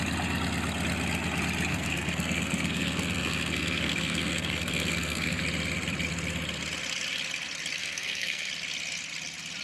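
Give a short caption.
Propeller aircraft's piston engine running at taxi idle.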